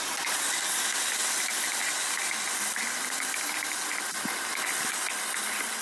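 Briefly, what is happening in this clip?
Okra frying in oil in a pan: a steady sizzle with scattered crackles and pops.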